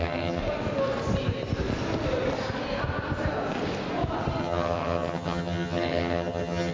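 Many children's feet thudding irregularly on a sports hall floor as they march with high knees, in a large echoing hall.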